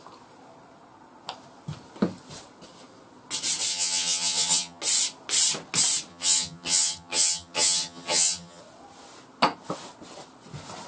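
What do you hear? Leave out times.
A puukko knife blade stroked along a worn abrasive grinder belt clamped to plywood, sharpening a zero scandi grind.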